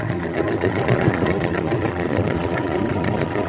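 Small outboard motor running steadily under way, a fast, even mechanical clatter.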